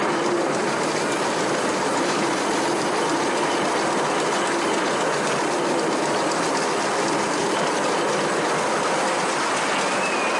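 Miniature ride-on steam train running along its track, heard from a passenger car behind the locomotive: a steady rattle and clatter of small wheels and carriages on the rails, with a faint high squeal near the end.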